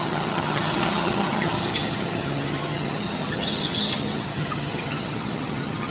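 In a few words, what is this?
monkey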